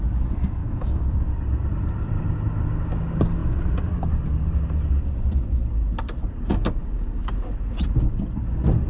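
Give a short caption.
GMC pickup truck engine running under load while plowing, its pitch drifting up and down with the throttle.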